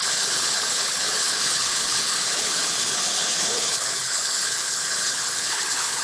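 A steady, even hiss that cuts in and out abruptly.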